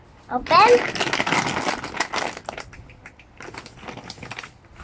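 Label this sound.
snack bag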